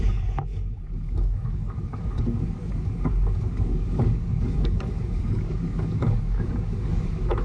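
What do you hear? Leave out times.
Wind buffeting the microphone with water washing along the hulls of a small sailing catamaran underway, a steady low rush.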